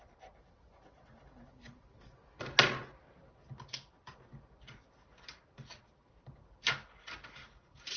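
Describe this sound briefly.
Pencil drawing on paper.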